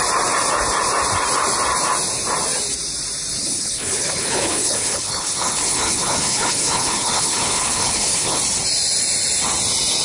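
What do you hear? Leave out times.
Compressed-air paint spray gun hissing as it sprays black paint onto a spin-dryer motor housing, easing off briefly a few times.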